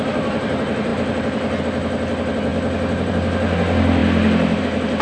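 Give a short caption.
Steady drone of an engine running nearby.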